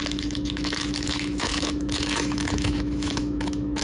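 Foil booster pack of Pokémon trading cards being torn open by hand: a run of sharp crinkling crackles, thick at first and sparser later as the wrapper is peeled back.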